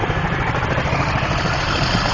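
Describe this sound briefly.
Tandem-rotor military helicopter running on the ground, with a steady rapid rotor beat and turbine noise.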